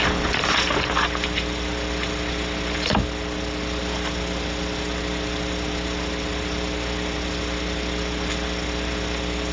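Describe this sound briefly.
Barn owl at the camera.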